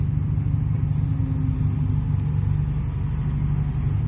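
Backhoe loader's diesel engine running steadily, a loud, even low drone, while its bucket is pressed against a stuck, loaded lorry.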